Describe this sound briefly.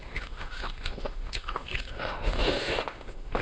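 Close-miked eating sounds: biting into and chewing chunks of spicy braised meat on the bone, tearing the meat off by hand, with many sharp crunches and clicks in quick succession.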